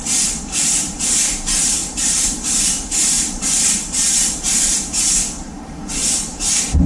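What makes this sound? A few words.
spray paint can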